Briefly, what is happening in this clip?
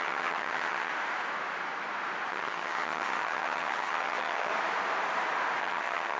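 A CTA 5000-series rapid-transit train standing at the platform, giving a steady, even rushing hum with no distinct knocks or tones.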